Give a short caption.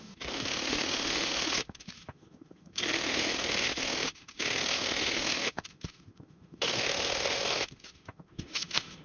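Sanding block with 36-grit paper rasping on a blue foam plug, heard as sped-up time-lapse audio.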